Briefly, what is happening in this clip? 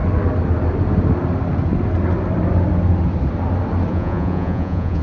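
Steady low mechanical hum, like a running engine, under a constant rushing outdoor noise.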